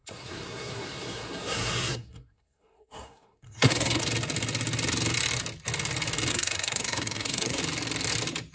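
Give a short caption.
Cordless impact driver driving a screw through a cabinet face frame into the neighbouring cabinet.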